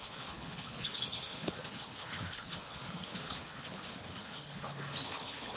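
Songbirds singing, with a quick descending trill about one and a half seconds in, over light footfalls and shuffling of farm animals on soft ground. One sharp knock comes just before the trill.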